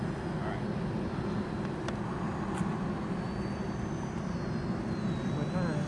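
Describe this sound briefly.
The electric ducted-fan motors of an RC Freewing F-22 jet running in flight, a steady rushing noise with a high whine that shifts up and down in pitch.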